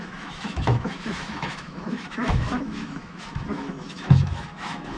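A 13-day-old basset hound puppy wriggling on a plastic baby-scale tray: scattered light scratches, taps and rubbing from its paws and the hands steadying it.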